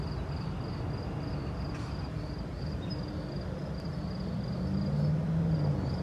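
Outdoor ambience: an insect chirping in a steady rhythm of a few short, high pulses a second over a low rumble, with a low steady hum building near the end.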